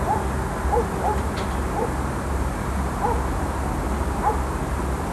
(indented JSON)
{
  "title": "a few kilometers west from the city of Lembork - train stopped",
  "date": "2014-08-14 22:15:00",
  "description": "binaural rec. the train stopped on a red light in the middle of a dark field. distant moan of traffic. dogs bawling into the night. one of the passengers listening to a radio.",
  "latitude": "54.52",
  "longitude": "17.69",
  "altitude": "16",
  "timezone": "Europe/Warsaw"
}